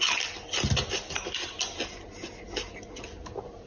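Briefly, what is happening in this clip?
Close-up eating sounds from hands-on eating of a braised goat's head: wet chewing and lip smacking, with irregular clicks and scrapes as meat is pulled off the skull by hand.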